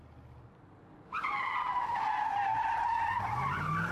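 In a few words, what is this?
tire squeal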